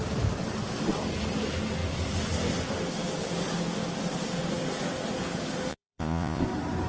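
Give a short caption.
Steady low drone of a passing passenger riverboat's engine, several even tones under a wash of wind and water.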